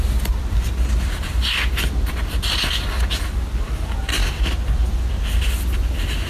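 Paper pages of a hardcover book being handled and turned: short, dry rustles, loudest about one and a half, two and a half and four seconds in, with softer rustles later, over a steady low hum.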